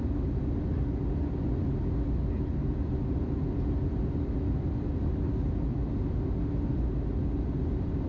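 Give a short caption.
Steady cabin noise of an Airbus A220 in flight, heard from a window seat beside its Pratt & Whitney PW1500G geared turbofan: a deep, even rush of airflow and engine with a steady droning hum running through it.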